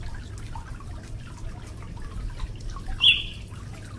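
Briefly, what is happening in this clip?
Brazilian tanager (tiê-sangue, Ramphocelus bresilius) calling.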